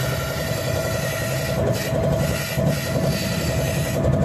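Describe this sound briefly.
A motor running steadily, with a constant low hum and a held tone.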